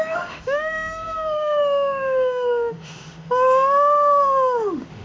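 A small white dog whining in long, drawn-out cries: one trailing off at the start, another of about two seconds that slowly falls in pitch, and a last one that drops away sharply about four and a half seconds in.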